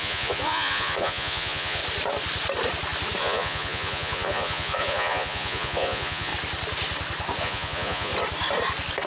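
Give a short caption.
Wooden spatula scraping and stirring chicken pieces and eggs in a cast-iron grill pan, in short irregular strokes over a steady sizzle.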